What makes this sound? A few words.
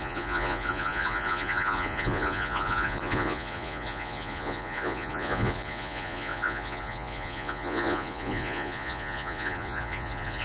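pouring water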